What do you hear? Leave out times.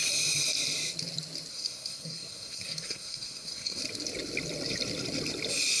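A scuba diver breathing through a regulator underwater: four hissing inhalations with a faint whistling tone, alternating with low bubbling exhalations.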